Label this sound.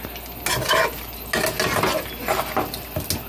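utensils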